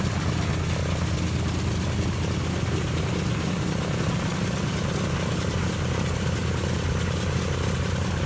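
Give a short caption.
Douglas C-47's Pratt & Whitney R-1830 Twin Wasp radial engine and propeller running steadily during a ground engine run, a deep, even rumble that holds level throughout.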